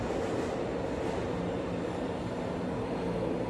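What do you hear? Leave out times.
São Paulo Metro trains running along the platform: a steady, loud rumble of wheels on rail and car bodies as a train moves past. Late on, a faint whine glides in pitch as the next train pulls in and slows.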